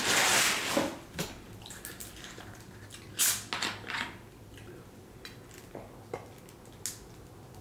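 Paper napkin rustling against the face, then a sharp crack as the plastic screw cap of a small drink bottle is twisted open, followed by a few faint clicks of handling the bottle.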